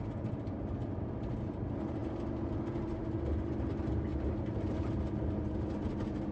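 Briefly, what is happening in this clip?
A vehicle's engine running with road noise, heard from inside the cab while driving.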